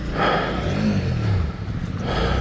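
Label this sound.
motorcycle engine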